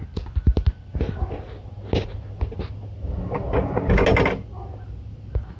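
Scattered light clicks and knocks of metal parts being handled as a prop is set under a raised pickup hood to hold it open, with one sharp knock about one and a half seconds in and a brief scrape a little past the middle.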